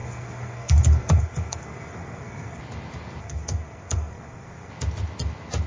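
Typing on a computer keyboard: a dozen or so separate key clicks at an uneven pace, the firmest ones about half a second in.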